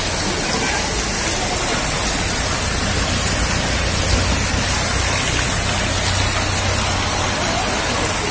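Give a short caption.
Steady, unbroken hiss of heavy rain and floodwater.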